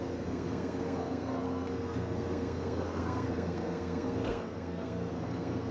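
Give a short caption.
Steady low hum of the stationary Narita Express trains, with background voices of people around the platform and a few sharp clicks.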